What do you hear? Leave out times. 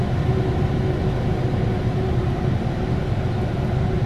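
Freight train of tank cars rolling past: a steady, even noise, heaviest in the low range, heard muffled from inside a car's cabin.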